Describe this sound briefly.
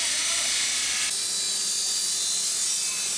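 Steel knife blades being ground on motor-driven grinding wheels: a steady, harsh grinding over the hum of belt-driven workshop machinery.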